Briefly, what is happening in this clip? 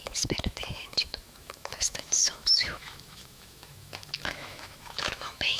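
Slime squishing and crackling close against a phone's microphone, with many small irregular clicks and pops.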